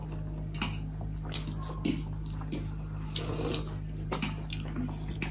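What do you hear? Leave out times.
People eating steamed momos and chow mein noodles.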